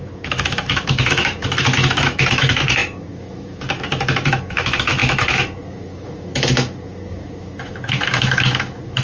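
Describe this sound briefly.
Typing on a Logitech G Pro mechanical keyboard with Romer-G tactile switches.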